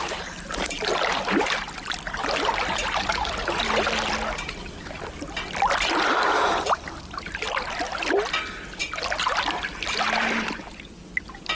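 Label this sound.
water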